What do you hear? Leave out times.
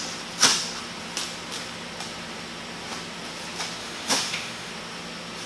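A tall cardboard shipping box being opened by hand at the top.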